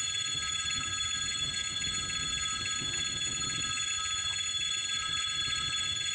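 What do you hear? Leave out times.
Railway level-crossing warning bell ringing continuously at a steady pitch.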